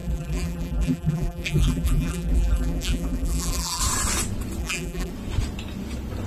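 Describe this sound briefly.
A person eating watermelon close to the microphone.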